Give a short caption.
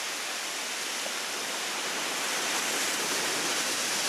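Heavy typhoon swell breaking and washing over a rocky shore.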